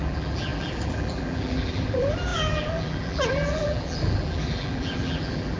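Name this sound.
cat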